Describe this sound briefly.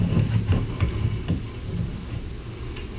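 Pipe clamps being slid along their pipes and set against a wooden molding flask: a run of small clicks and low knocks.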